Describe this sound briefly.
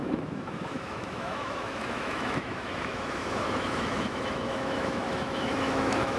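A vehicle engine running steadily, with a faint steady hum that grows gradually louder, mixed with wind on the microphone.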